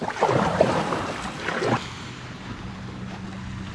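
Wind buffeting the microphone and water splashing around the hulls of a Hobie Tandem Island sailing kayak in the shallows, in two surges during the first half. Then a steady low hum takes over at about the midpoint.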